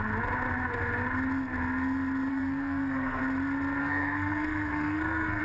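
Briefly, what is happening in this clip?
Racing sidecar outfit's engine at race speed, heard onboard.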